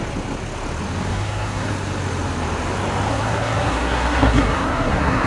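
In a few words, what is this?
car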